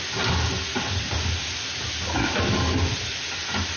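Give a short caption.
Steady hiss of water running down a sewer line during a camera inspection, with scattered light clicks and knocks through it.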